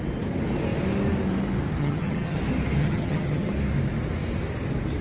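Motor vehicle engines and road traffic: a steady low engine hum with road noise, its pitch shifting slightly.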